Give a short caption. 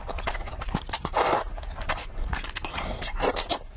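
A person slurping and chewing noodles from a spicy broth close to a clip-on microphone: a string of wet slurps and mouth noises.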